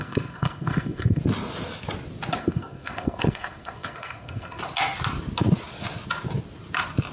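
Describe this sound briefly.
Light rustling and irregular small clicks of rolled paper weaving tubes being worked around the stakes of a round plywood weaving loom, the tubes tapping against the wood.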